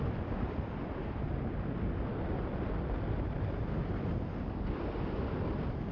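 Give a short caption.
Steady wind rushing over the microphone of a motorcycle-mounted camera while riding at road speed, with no clear engine note.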